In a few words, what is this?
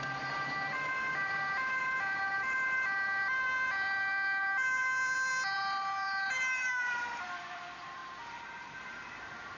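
siren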